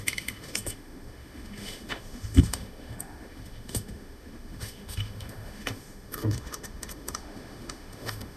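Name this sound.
plastic bag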